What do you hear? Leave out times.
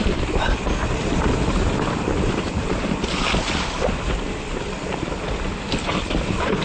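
A Scott Ransom full-suspension mountain bike rolling fast down a dirt forest trail: tyres rumbling over the ground and wind on the microphone, with frequent irregular knocks and rattles from the bike as it hits roots and bumps.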